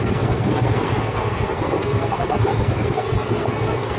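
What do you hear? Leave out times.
Indian Railways express train coach running along the track, heard from an open doorway: a steady rumble of wheels on rails.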